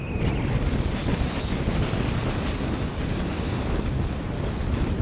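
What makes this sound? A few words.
wind noise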